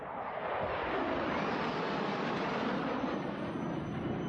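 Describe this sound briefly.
Jet engines of low-flying military display jets passing overhead.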